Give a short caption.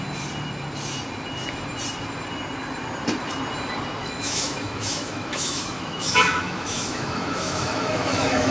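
City street traffic.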